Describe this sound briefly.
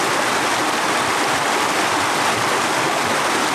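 Rocky stream rushing over small cascades: a steady wash of water.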